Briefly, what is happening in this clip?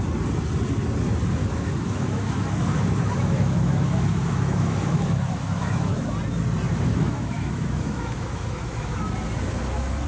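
A small boat's engine running with a steady low drone, with wind and water noise.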